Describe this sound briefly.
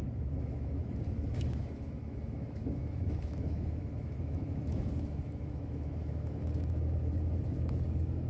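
Inside a moving bus: a steady low rumble of engine and road noise, the engine note drifting up and down as it drives, with a few sharp clicks or rattles scattered through.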